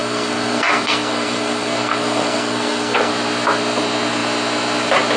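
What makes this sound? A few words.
heat gun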